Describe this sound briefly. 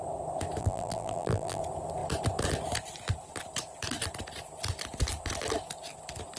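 A small metal spatula scraping and tapping pressed eyeshadow out of a plastic makeup palette.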